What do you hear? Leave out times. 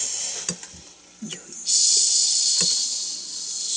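Kitchen knife sawing and scraping through a cutlassfish along its bones on a plastic cutting board, with frequent small taps and clicks of the blade.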